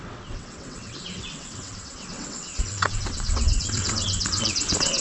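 Insects trilling in a fast, steady pulse that starts about half a second in and grows louder, with scattered short bird chirps.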